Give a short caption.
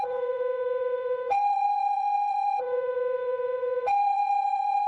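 Railway level-crossing alarm at Surabaya Gubeng, the new Daop 8 Surabaya-style tone, warning that a train is approaching.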